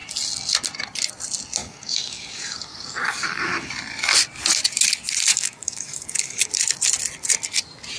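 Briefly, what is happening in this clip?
Hands rubbing and tapping the plastic cable trunking and solar panel frame: scattered scratchy rustles and light clicks.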